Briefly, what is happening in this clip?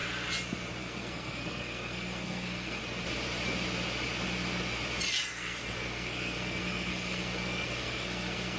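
Balfour Samurai buzz saw running steadily as sticks of firewood are fed through it and cut into smoker chunks.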